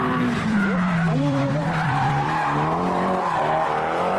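Drift car's engine revving hard, its pitch rising and falling repeatedly as the car slides sideways through a corner, with the rear tyres spinning and skidding across the tarmac.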